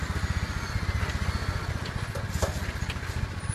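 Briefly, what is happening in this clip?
Diesel engine of a MAN concrete mixer-pump truck running steadily at low revs as it creeps along a gravel track, a constant low rumble. A few sharp ticks stand out.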